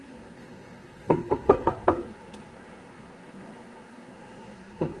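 Knocking on a door: a run of about five quick knocks a little over a second in, then a second run of knocks starting near the end.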